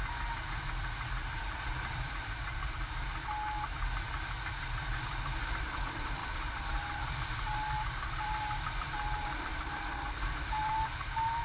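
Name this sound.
variometer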